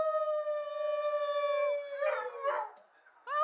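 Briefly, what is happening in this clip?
A beagle howling.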